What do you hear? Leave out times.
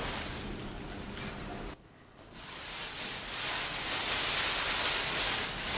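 Plastic wrapping bag rustling and crinkling as it is handled and pulled off a slit lamp.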